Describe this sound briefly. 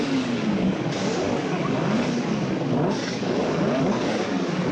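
Several racing motorcycle engines being revved, their pitch rising and falling over and over in quick blips that overlap.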